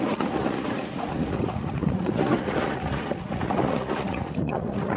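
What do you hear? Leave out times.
Wind buffeting the microphone over a snowboard sliding and scraping across packed snow during a run, the noise swelling and easing in waves.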